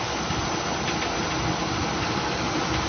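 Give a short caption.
John Deere tractor engine running steadily under load as it drives an SP61 verge milling machine cutting the road shoulder and throwing out soil.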